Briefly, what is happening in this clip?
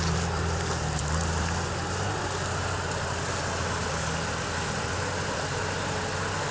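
Nissan Patrol GQ's engine running under load as it drives through a flowing creek.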